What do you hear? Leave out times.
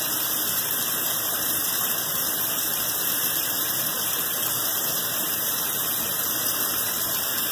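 Bathroom faucet left running into the sink: a steady, even hiss of water that does not change.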